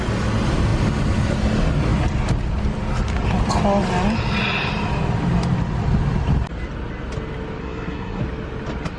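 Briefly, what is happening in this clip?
Car engine and road rumble heard from inside the cabin as the car drives slowly.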